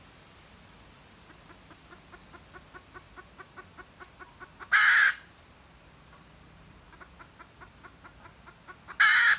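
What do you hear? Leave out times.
Red junglefowl decoy hen cackling.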